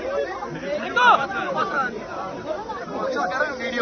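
A crowd of people talking at once, many voices overlapping.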